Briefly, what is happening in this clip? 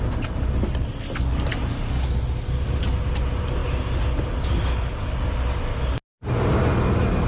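Charter fishing boat's engine running steadily.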